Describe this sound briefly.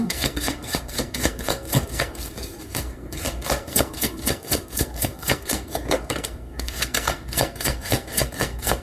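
Tarot cards being shuffled by hand.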